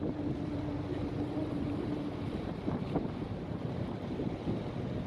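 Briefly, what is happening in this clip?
Wind rumbling on the microphone over the steady running of a boat's engine.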